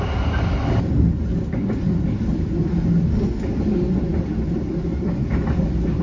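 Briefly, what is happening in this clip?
Passenger train coach running along the track at speed, heard from inside: a steady low rumble and rattle of the wheels on the rails.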